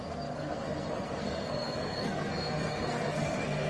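Diesel locomotives approaching, their engines a steady low drone that grows louder as they come closer.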